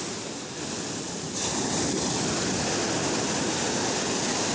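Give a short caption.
Ocean surf breaking and washing up onto a sandy beach as a steady rush of water.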